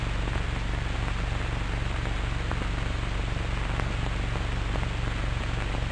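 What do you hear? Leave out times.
Steady hiss and low hum of an old cine film soundtrack, with a few faint crackles scattered through it.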